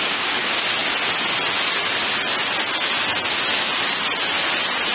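Floodwater rushing across a flooded subway station's floor and platform, a loud steady wash of noise.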